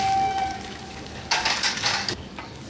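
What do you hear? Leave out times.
An egg sizzling as it fries in a nonstick frying pan.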